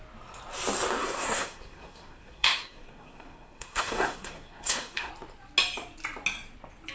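Close-up eating sounds: a metal fork clinking and scraping against a ceramic plate in a string of sharp clicks, with a hissy slurp of noodles being sucked in.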